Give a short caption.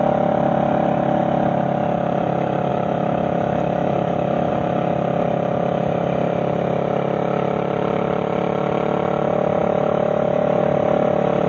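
Honda Rebel 500's 471 cc parallel-twin engine running steadily at road speed.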